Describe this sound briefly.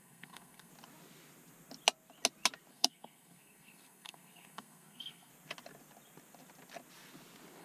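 Sharp plastic clicks and knocks from a car's centre-console trim and an aftermarket switch panel being handled and pressed into place, over soft rustling.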